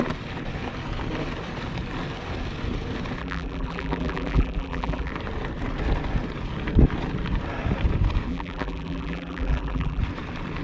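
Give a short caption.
Mountain bike tyres rolling over rocky dirt singletrack: a steady noise full of small clicks from grit and stones, with a constant low rumble and a few sharper knocks as the bike jolts over rocks.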